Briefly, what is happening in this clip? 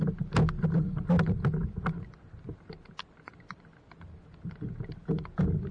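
Plastic fishing kayak and its gear knocking, bumping and scraping in shallow water as a man climbs out and handles the boat and its paddle.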